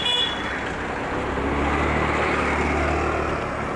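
A car passing close by: its engine hum and road noise swell to a peak about two and a half seconds in, then fade. A short high-pitched tone sounds at the very start.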